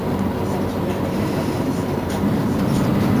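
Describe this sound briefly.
Mercedes-Benz Citaro C2 city bus engine idling with a steady low hum while the bus stands at a stop.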